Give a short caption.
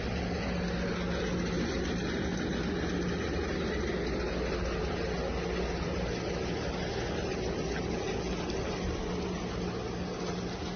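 A motor running steadily: an even low hum with a few steady tones.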